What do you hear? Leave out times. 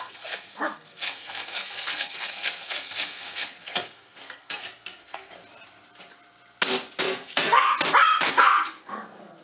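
Sheet-metal stovepipe scraped and rattled as it is worked loose by hand.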